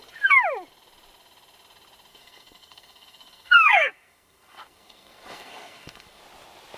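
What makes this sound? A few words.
elk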